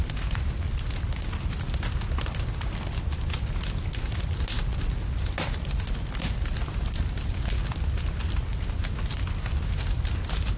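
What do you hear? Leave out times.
Crackling fire: scattered pops and crackles over a steady low rumble.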